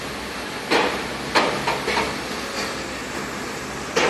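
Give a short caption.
Irregular sharp knocks, some single and some in quick runs of three or four, over a steady background of work-site noise.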